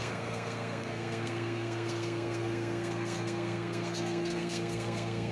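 Generac standby generator's engine running steadily while it carries the load after the transfer switch has thrown to backup power, growing louder near the end.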